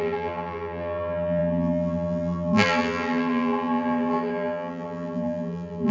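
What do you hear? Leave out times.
A large church bell tolling slowly.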